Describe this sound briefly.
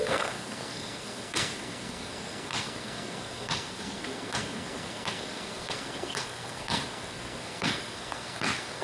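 A basketball bouncing on hard ground.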